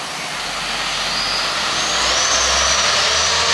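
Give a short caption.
Ford Trucks refuse truck with a Hidro-mak body approaching, its diesel engine and running noise growing steadily louder.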